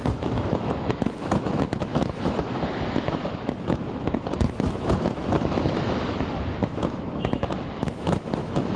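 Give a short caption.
Aerial fireworks display.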